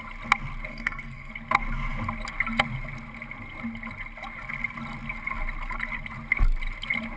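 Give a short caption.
Water rushing and gurgling along the hull of a Solo sailing dinghy under way, a steady wash with scattered sharp knocks from the hull and fittings.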